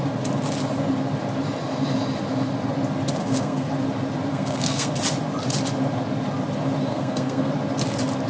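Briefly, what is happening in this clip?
A steady low hum with a few held low pitches, under scattered faint clicks and rustles as hands roll pieces of dough into balls on baking paper.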